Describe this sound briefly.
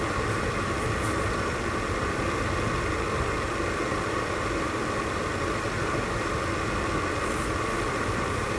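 Steady, even hiss with a faint hum underneath, unchanging throughout and without distinct events.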